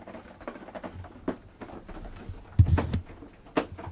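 A cat playing among plush toys and cushions: scattered soft knocks and scuffles, with one heavier thump about two and a half seconds in.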